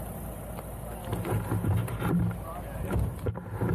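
Rubbing and knocking handling noise from a helmet-mounted camera being held and moved, over a low rumble, with some muffled talk.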